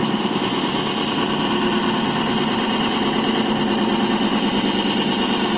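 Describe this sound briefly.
Taig benchtop lathe running steadily while a carbide insert takes a light, hand-fed cut on aluminum with no cutting fluid.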